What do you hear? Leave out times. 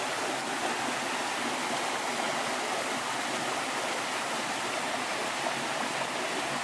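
Shallow stream running fast over rocks and pouring through a small cascade: a steady rush and splash of water.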